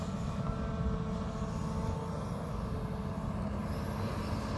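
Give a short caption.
Hitachi hydraulic excavator's diesel engine running steadily with a constant hum while the machine digs wet mud.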